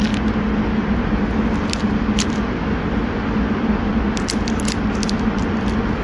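Metal spoon digging into and prying apart a soft, warm cookie in its plastic wrapper, heard as a few sharp little clicks and crinkles, with a cluster near the end. Under it runs a steady low hum.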